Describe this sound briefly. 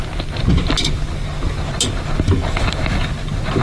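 Small fishing boat on the water: a steady low rumble with scattered knocks and clicks.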